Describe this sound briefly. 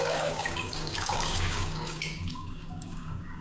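Water squirting in a thin jet from a pin-pricked water balloon and splashing into a tub of water, a steady hiss like a running tap.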